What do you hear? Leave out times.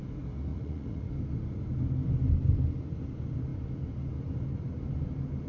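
Steady road and engine rumble of a moving car, heard from inside the cabin.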